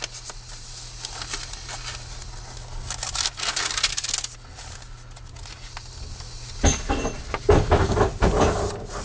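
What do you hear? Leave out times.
Paper pages of a handmade journal being turned and handled: rustling and flapping of heavy paper and cardstock in repeated bursts, with a few soft knocks.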